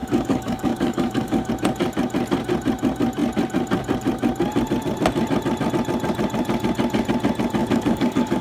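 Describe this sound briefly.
Brother embroidery machine stitching at a rapid, even rate.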